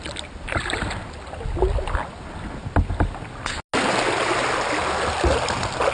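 Kayak paddling in shallow water: paddle splashes and drips, with a couple of sharp knocks a little past two and a half seconds in. After a brief cut-out about three and a half seconds in, a steady rushing hiss of water comes up as the bow nears the sandy shore.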